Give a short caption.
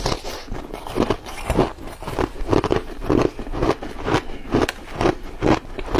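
Close-miked crunching and chewing of compressed coloured shaved ice, a dense run of crisp crackling crunches as pieces are bitten off the block and chewed.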